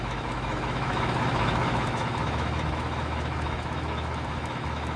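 A Liebherr mobile crane's diesel engine running as the crane truck drives past: a steady low drone under an even hiss. It cuts off suddenly at the end.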